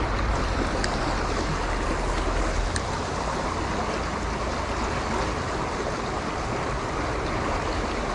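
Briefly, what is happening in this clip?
Shallow stream rushing steadily over a riffle.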